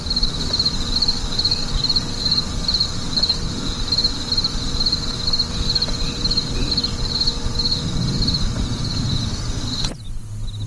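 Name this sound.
insect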